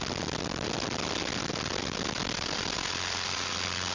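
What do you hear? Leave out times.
A 450-size electric RC helicopter in flight, its rotor and brushless motor making a steady hum with a high whine, under heavy hiss from the analog video link's audio.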